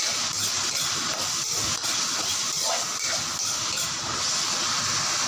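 Diced carrots and potatoes sizzling steadily in hot oil in a wok, with a metal spoon scraping and clinking against the pan now and then as they are stirred.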